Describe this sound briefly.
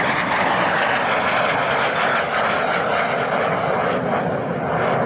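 BAC Strikemaster jet, its Rolls-Royce Viper turbojet giving a loud, steady jet rush as it flies past and pulls up into a banking climb.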